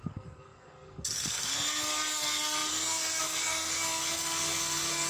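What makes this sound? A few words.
grinder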